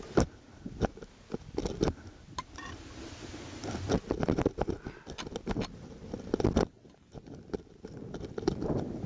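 A climber's boots crunching step by step in snow, with knocks from a planted ice axe, in irregular clusters of crunches.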